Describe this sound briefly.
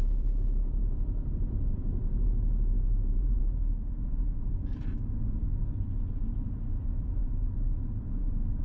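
Steady low rumble of a vehicle driving, mostly engine and tyre noise.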